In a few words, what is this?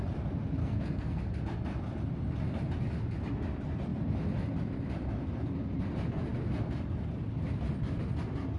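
freight train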